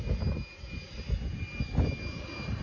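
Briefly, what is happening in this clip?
Handheld electric air blower, a blower-vacuum, running continuously with a steady high-pitched motor whine. Its airflow rushes in uneven gusts as it is swept over the car seat and footwell to clear dust.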